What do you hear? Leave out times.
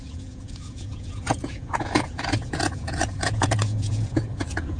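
Scissors snipping through a paper pattern and white felt.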